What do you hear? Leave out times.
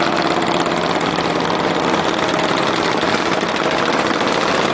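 A small boat engine running steadily, with a fast, even chugging.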